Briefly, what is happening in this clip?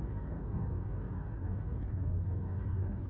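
A car driving along a road.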